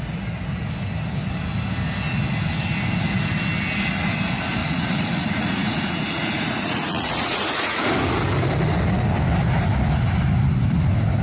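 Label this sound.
jet airliner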